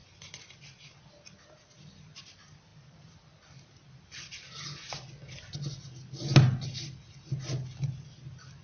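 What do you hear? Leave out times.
A sheet of paper being folded and creased by hand on a wooden tabletop: rubbing and rustling as fingers press along the folds.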